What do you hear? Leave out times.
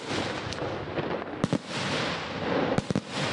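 Daytime aerial fireworks bursting overhead in a dense barrage.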